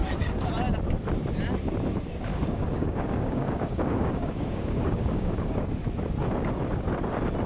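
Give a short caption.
Wind buffeting the microphone in a loud, steady rumble, with waves breaking on the shore beneath it.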